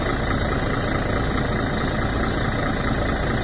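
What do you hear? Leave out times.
Rear-mounted MAN D28 diesel engine of a MAN NL 263 city bus idling steadily, heard from behind the bus.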